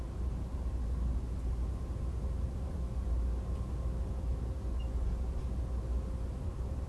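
AVE Series 103 high-speed train running at speed, heard from inside the passenger cabin: a steady low rumble with a faint steady hum over it.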